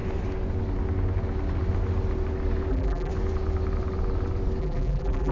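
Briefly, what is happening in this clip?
Dark ambient drone.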